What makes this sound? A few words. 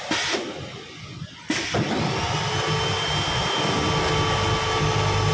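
machine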